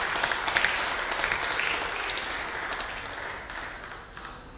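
Audience applauding with scattered hand claps that thin out and die away over the first three or four seconds.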